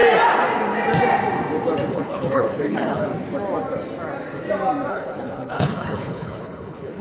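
Players shouting to each other across an indoor football hall, many voices overlapping and echoing, growing quieter near the end. A football is kicked with a thud about a second in and again about five and a half seconds in.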